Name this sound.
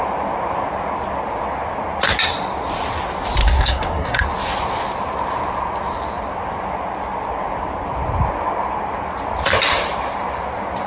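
air rifle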